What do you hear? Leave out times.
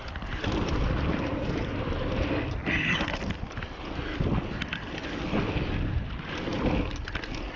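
Wind buffeting a GoPro microphone while a mountain bike rolls fast over a dry dirt jump line, its tyres rumbling on the dirt. Irregular knocks and rattles come through as the bike hits the bumps and landings.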